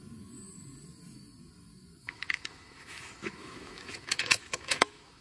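A run of sharp clicks and taps in quick clusters, starting about one and a half seconds in, the loudest pair near the end.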